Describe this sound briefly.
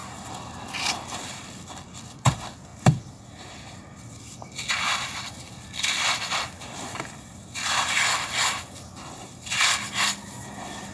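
Dry yellow sand scooped up, trickled and crumbled between fingers against the floor: gritty crunching and hissing grains, coming in uneven runs as the hands squeeze and rub.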